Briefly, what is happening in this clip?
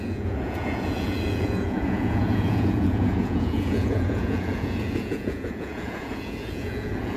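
Double-stack intermodal freight cars of a CSX train rolling past, a steady rumble with the clatter of wheels over the rail joints, rising and falling as the cars go by.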